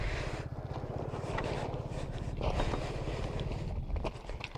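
A motorcycle engine idling steadily with an even low pulse. A few footsteps crunch on loose gravel and stones.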